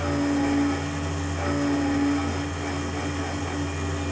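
Homemade mini CNC router milling delrin with an eighth-inch four-flute carbide end mill: the spindle motor runs steadily under cutting load, a constant hum with a higher tone that swells and fades every second or so as the tool moves through the cut.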